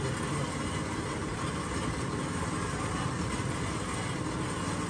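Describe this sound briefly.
Street traffic noise: small engines running and idling, a steady mix with no pauses.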